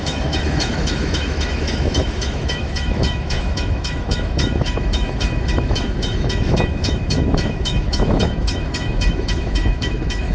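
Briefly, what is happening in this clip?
Freight cars rolling past close by, with steady wheel rumble and clatter on the rails. A mechanical crossing bell rings throughout in fast, even strokes.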